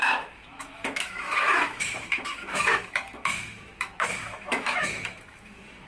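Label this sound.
ladle in pot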